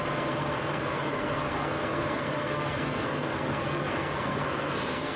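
Steady hum and fan noise from powered-up TIG welding equipment, with no arc struck. A high hiss comes in suddenly about four and a half seconds in.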